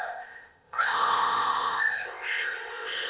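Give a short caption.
A woman screaming in labour, four loud, high-pitched screams in a row.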